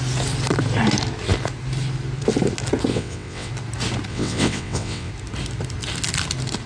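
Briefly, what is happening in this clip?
Plastic mooncake wrapper being torn open and crinkled by hand.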